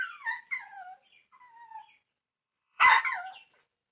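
A puppy whimpering in a few short cries that fall in pitch, then one loud, sharp yip about three seconds in.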